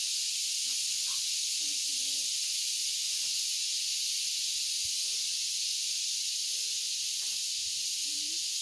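Cicadas (garengpung) calling: a steady, high-pitched hiss that holds one level throughout.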